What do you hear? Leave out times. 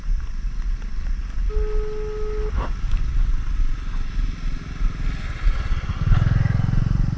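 Hand tools working a fiber-optic drop cable: small clicks and scrapes of stripping and cleaving, mixed with handling and wind noise on the microphone.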